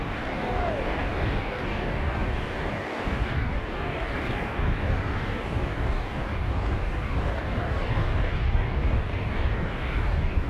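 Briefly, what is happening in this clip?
Surf and waves washing, with wind buffeting the microphone.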